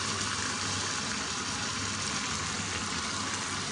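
Blended tomato and chili sauce sizzling and bubbling in a hot pot of cooked chickpeas: a steady hiss, with a low steady hum underneath.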